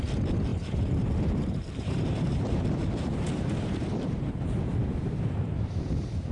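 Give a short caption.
Wind buffeting the microphone on an open chairlift ride, a steady low rumble.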